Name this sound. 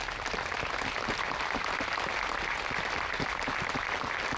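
crowd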